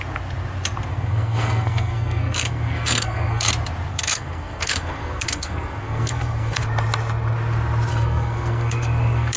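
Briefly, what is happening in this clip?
A hand ratchet and plastic intake parts clicking and clacking as the stock air intake tube is worked loose at the throttle body.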